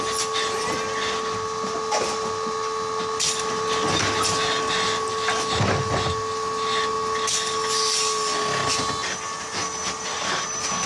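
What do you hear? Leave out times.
Heil electric side-loader refuse truck working its automated arm.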